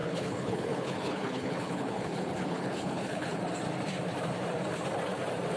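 Tractor-PTO-driven eucalyptus debarking machine running steadily, with eucalyptus logs clattering in its trough as their bark is stripped, over the tractor engine.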